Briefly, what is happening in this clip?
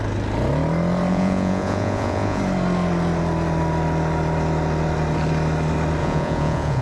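ATV engine heard from the rider's seat, running under constant throttle changes: its note rises and falls again and again as the rider opens and eases the throttle on a dirt trail.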